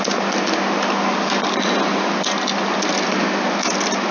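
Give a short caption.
Computer keyboard typing: scattered, irregular key clicks, a dozen or so, over a steady background hiss and low hum.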